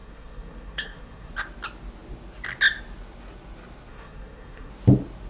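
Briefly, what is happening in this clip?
Cockatiels giving a few short, soft chirps.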